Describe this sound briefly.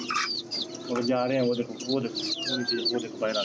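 A flock of Aseel chicks peeping continuously in many short falling chirps, with hens clucking among them.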